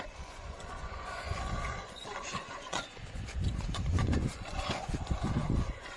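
Skateboard wheels rolling over concrete, the rumble building toward the end, with one sharp board clack about three seconds in as a trick is popped or landed.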